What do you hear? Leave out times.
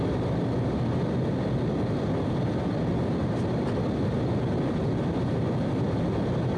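Steady cabin noise of a jet airliner at cruise altitude: engine and rushing-air noise heard from inside the cabin, with a low hum beneath it.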